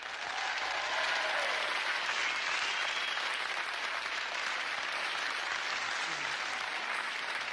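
Live audience applauding steadily, with a few faint whistles or shouts in it. It cuts off abruptly right at the end.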